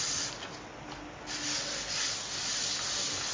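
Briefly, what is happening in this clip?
Gloved hands pressing and sliding on wet black clay spinning on a pottery wheel while it is being centered.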